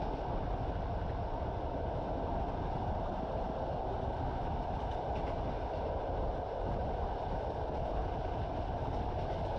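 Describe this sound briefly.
Passenger train carriage running along the track: a steady rumble and rattle of the wheels on the rails, heard from a carriage window.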